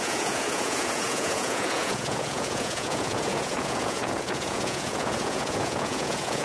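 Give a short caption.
CMV-22B Osprey's turboshaft engines running with the rotors turning: a steady rushing noise with a high whine.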